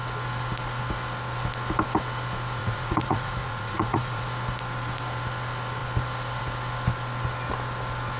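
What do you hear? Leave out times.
Computer mouse clicking now and then, some clicks in quick pairs, over a steady low hum.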